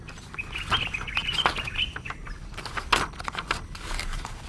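Cardboard retail box with a plastic window being handled and opened by hand: irregular rustling, crinkling and tapping as the end flap is worked open. A wavering high-pitched tone sounds from about half a second to two seconds in.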